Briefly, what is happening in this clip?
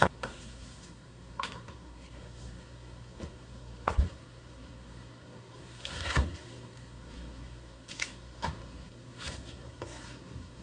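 Chef's knife slicing onion and large green onions on a wooden cutting board.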